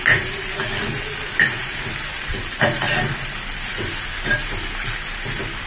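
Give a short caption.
Steel spoon stirring chopped salted raw mango in a terracotta clay pot, clicking and scraping against the pot a dozen or so times. Under it the mango's brine sizzles in the hot spiced oil, a steady hiss that slowly dies down.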